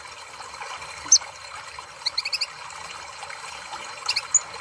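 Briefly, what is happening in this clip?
Black sunbird (kolibri ninja) singing.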